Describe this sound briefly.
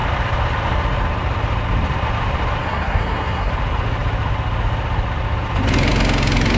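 Frontier OS27 portable bandsaw mill: its engine running under load as the band blade cuts through a Scots pine log.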